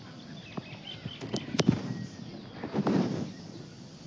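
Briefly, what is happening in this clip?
Scattered footsteps and light scuffs of a person climbing down from a roof onto concrete steps.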